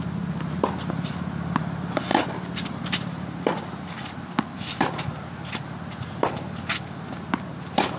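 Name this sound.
tennis ball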